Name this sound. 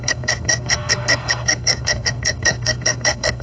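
craft knife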